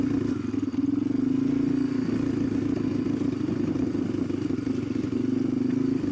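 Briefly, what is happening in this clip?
Honda ATV engine running steadily under way over a rocky trail, heard loud and close from the rider's seat.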